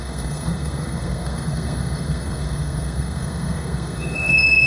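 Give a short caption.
Low steady rumble of a car idling in stop-and-go traffic.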